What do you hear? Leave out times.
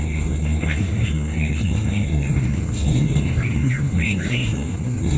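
Birds chirping on and off, in short scattered calls, over a low steady rumble of outdoor background noise.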